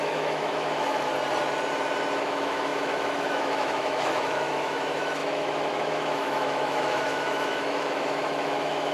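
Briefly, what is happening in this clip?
Kubota 75-horsepower tractor's diesel engine running steadily at a constant pitch, heard from inside the cab.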